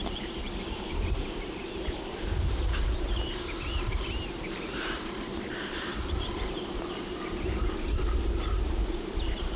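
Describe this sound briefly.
Outdoor bush ambience: a low, gusting rumble of wind on the microphone under a steady hum, with small birds chirping in short, scattered calls.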